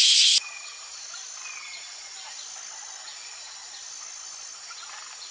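Cicadas singing: a loud, rapidly pulsing buzz that cuts off suddenly under half a second in. It is followed by a faint background with a few thin, high calls.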